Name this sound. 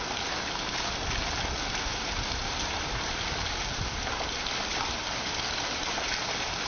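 hail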